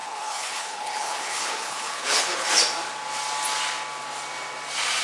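Steady workshop machinery hiss with a faint high electrical whine, broken by two louder rushes of noise about two seconds in and again near the end.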